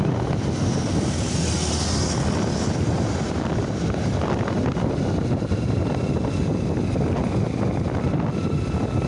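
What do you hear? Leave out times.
Steady wind rushing over the microphone, with motorcycle engine and road noise, recorded from a moving motorcycle.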